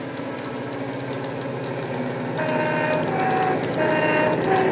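Dapol Class 68 model locomotive's DCC sound, a Coastal DCC Class 68 sound file played through an EM2 speaker. The diesel engine runs with a bass-heavy rumble that grows louder as the model approaches. About halfway through, the horn sounds in short blasts that alternate between a low and a high note.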